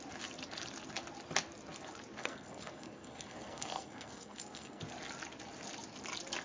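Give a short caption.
Spatula stirring a moist mix of grated cassava and coconut in a glass bowl: steady, faint, wet stirring and scraping, with scattered sharper clicks.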